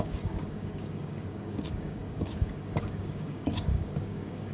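Knife blade cutting soaked wood ear mushrooms on a plastic cutting board: about half a dozen sharp, irregular knocks as the blade meets the board, over a steady low hum.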